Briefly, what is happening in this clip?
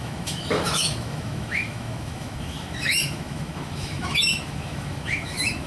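Rainbow lorikeets calling.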